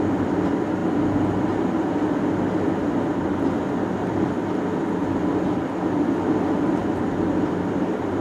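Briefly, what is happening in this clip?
Steady, unchanging background hum with a hiss, with no distinct events.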